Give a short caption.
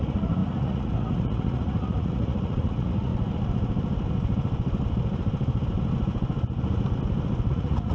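Go-kart engine running steadily as the kart drives around a track, heard from the driver's seat.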